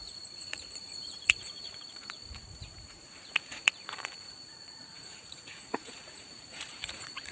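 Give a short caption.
A steady high-pitched insect drone, with faint rapid chirping at times and a few sharp clicks and taps from hands fixing a decoy bulbul to a bamboo pole.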